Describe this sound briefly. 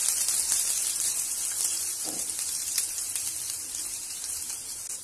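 Sliced onions and chana dal sizzling in hot oil in a nonstick kadai, a fine crackle with a few soft scrapes from the spatula stirring them. The sizzle fades gradually.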